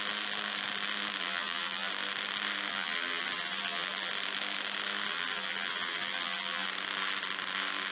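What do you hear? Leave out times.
PAW 55 model diesel engine, a 0.55 cc two-stroke, running flat out on a bench during break-in with a steady high-pitched buzz.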